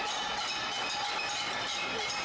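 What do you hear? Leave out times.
A protest crowd banging pots and pans (a cacerolazo): a dense, continuous clatter of many metal strikes with a steady metallic ringing over it.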